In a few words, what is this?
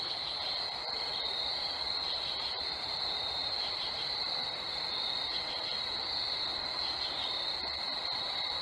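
cricket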